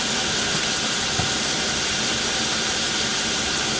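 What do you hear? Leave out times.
Logan metal lathe running steadily at slow speed (47 RPM) while the tool takes a light, smooth profiling cut on the side of a gear held in a four-jaw chuck: an even mechanical hum and hiss from the machine's motor and gearing.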